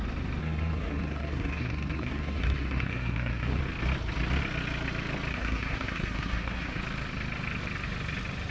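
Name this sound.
jeep engine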